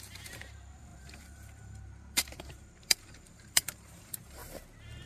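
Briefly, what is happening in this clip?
Knife chopping cassava: several sharp knocks of the blade at uneven spacing.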